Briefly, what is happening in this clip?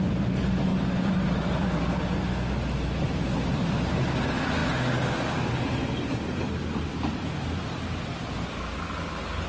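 Passenger train carriages rolling past close by as the train pulls out: a low rumble of wheels on the rails.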